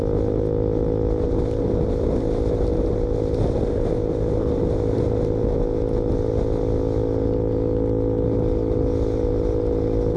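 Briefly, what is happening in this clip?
KTM Duke motorcycle with the exhaust baffle removed, running steadily under way.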